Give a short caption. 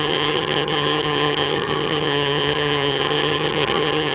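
Multirotor quadcopter's motors and propellers running with a steady buzzing hum, close to the camera. The pitch wavers slightly as the motor speeds shift.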